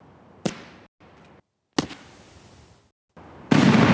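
Consumer fireworks going off: two sharp pops about a second apart, then, near the end, a loud steady blast of noise as a firework erupts in a cloud of smoke.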